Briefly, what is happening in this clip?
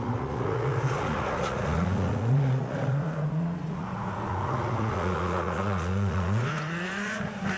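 Rally car engines revving hard on a snowy stage, the pitch climbing and dropping again and again as the drivers shift and lift through the corners. Bursts of hiss as a car slides past throwing snow.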